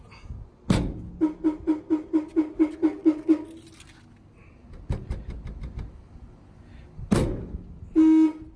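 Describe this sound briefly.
Car alarm sounding through the truck's horn.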